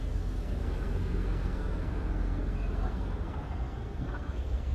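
City street ambience: a steady low rumble of road traffic, with faint voices of passersby.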